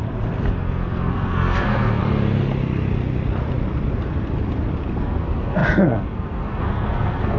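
Wind rushing over an action camera's microphone and bicycle tyres running on wet brick paving, a steady rumbling hiss. A motorbike engine hums past about one to two and a half seconds in, and a short sharp sound cuts in about five and a half seconds in.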